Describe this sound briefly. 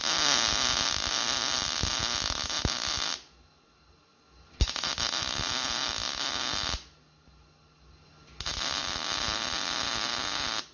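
Millermatic 211 MIG welder arc crackling as a bracket is stitch-welded onto a steel mower deck, in three short beads.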